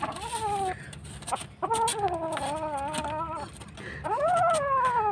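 Kitten growling and yowling through a mouthful of chicken, guarding its food against a hand: three long wavering moans, the last one louder, rising and then falling.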